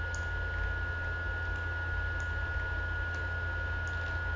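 Steady electrical hum and hiss with a faint high whine, broken by about six faint clicks of a computer mouse.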